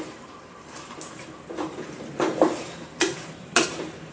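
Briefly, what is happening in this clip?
A wooden spatula knocking and scraping against an aluminium pot in irregular strokes, stir-frying chicken pieces in green curry paste, with a low sizzle underneath.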